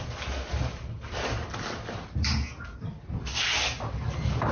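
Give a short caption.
Scattered rustles and light knocks of hands handling treats in a dog-training treat pouch.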